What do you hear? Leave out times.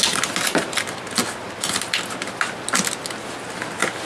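Hands peeling adhesive tape and handling a laptop LCD panel and its flat cable: scattered light clicks, taps and crinkles of plastic and tape.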